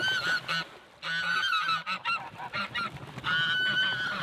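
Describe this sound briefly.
A flock of domestic geese honking loudly and repeatedly.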